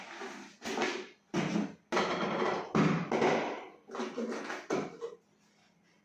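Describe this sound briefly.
Dishwasher's lower wire dish rack rolled out on its rails and lifted out, with irregular rattles, clatters and knocks of metal and plastic handling.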